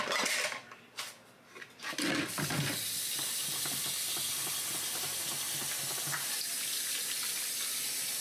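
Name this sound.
water tap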